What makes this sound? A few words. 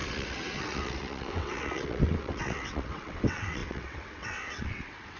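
crow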